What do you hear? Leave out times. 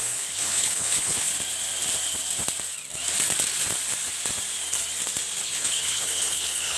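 A 40cc two-stroke backpack brush cutter running at high revs while cutting tall grass. Its engine pitch wavers up and down as the cutting head swings through the growth and takes the load.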